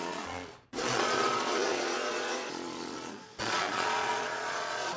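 Cordless jigsaw sawing through a fiberglass hood panel, a steady pitched buzz over a rasping hiss. It stops and restarts twice: once about half a second in and again about three seconds in.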